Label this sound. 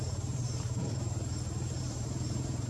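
rumble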